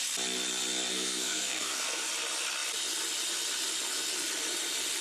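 Milwaukee Fuel cordless ratchet running, spinning out a plenum bolt: a steady motor whine with a deeper pitched hum from about half a second to nearly two seconds in. It cuts off suddenly near the end.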